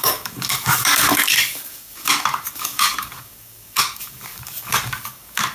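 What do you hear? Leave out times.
Small-parts handling on a wooden tabletop while a cordless drill's plastic clamshell housing is unscrewed and taken apart. Irregular clicks, taps and rattles come from screwdrivers, small steel screws dropped onto the table and the plastic housing being handled, with a few longer scraping, rustling bursts.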